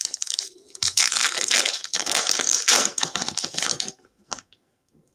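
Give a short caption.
Trading-card foil pack being torn open and the crinkly wrapper pulled off the stack of cards.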